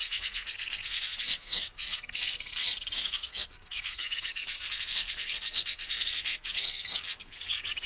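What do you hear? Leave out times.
Dense chorus of many small songbirds chirping and twittering over one another.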